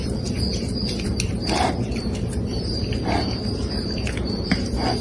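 A porcupine biting and chewing leaves off a green stem: soft crunches about every second and a half, over a faint, steady, high trill.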